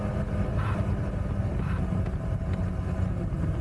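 MotoJet mini jet boat's engine running steadily as the boat travels under way, heard from on board.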